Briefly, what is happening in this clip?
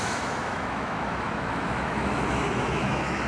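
Steady road traffic noise from a nearby highway, swelling a few times as vehicles pass.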